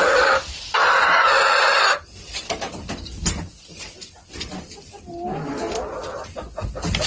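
Domestic hens calling. A loud harsh call about a second in lasts about a second and sounds like a miniature velociraptor. Softer calls follow, with a short sliding note midway.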